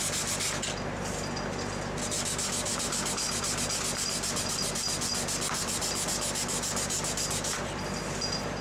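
1000-grit sandpaper rubbed by hand on a motorcycle fender's clear coat in quick back-and-forth strokes, levelling out a deep scratch. The strokes stop for about a second near the start and ease off near the end.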